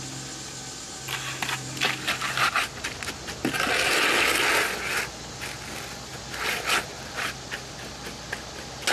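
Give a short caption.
A hoe and a shovel scraping and chopping through wet concrete mix, with many short sharp scrapes and knocks of the metal blades.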